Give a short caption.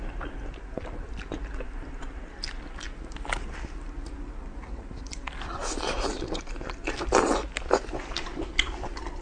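Close-miked eating: slurping spicy instant noodles and wet chewing, with a dense run of small mouth clicks and several louder slurps.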